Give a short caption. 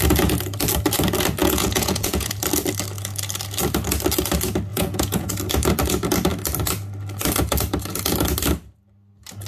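Electric paper shredder's motor running as its cutters chew through thin plastic sheets and wires from an old DVD player, with a dense rapid clatter over the motor hum.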